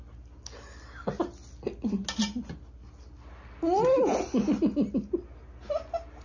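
Laughter: a burst about three and a half seconds in that breaks into a quick run of ha-ha pulses, then a few softer chuckles.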